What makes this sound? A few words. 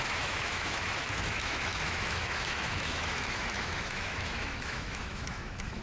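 applause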